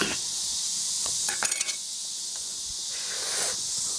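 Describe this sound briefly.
Kitchen knife cutting into a pig's head on a chopping block.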